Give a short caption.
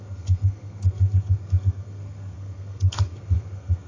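Typing on a computer keyboard: irregular keystrokes in short runs with pauses between them, each landing as a dull tap.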